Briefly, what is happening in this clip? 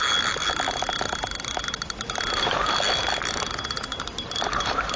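Shimano Stradic spinning reel being cranked while a hooked asp is played in on a bent rod, with a steady high whine running through most of it.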